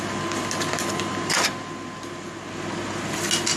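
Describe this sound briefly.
Plastic packaging being handled and opened: scattered crinkles and clicks.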